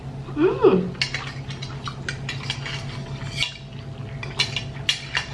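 Metal fork and spoon clinking and scraping against a nearly empty ceramic bowl in quick, irregular strikes. About half a second in there is a short voice-like mouth sound, and a steady low hum runs underneath.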